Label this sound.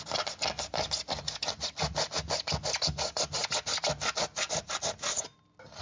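filling knife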